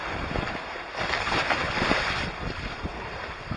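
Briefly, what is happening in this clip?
Wind buffeting the microphone over water rushing and splashing along the hulls of a small trimaran under sail in steep, choppy waves.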